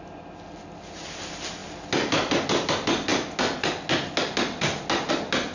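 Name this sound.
vacuum dust bin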